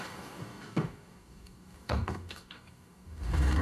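Handling sounds on a workbench: a sharp click about a second in, a thump about two seconds in, and a longer, louder low knock and rumble near the end as a stereo microscope on its arm is pulled into place.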